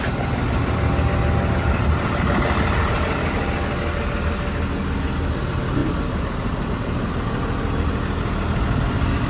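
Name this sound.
excavator engine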